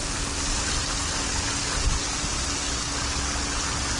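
Steady splashing hiss of a pond aerator fountain's spray falling back onto the water, over a low rumble and a faint steady hum, with a brief thump about two seconds in.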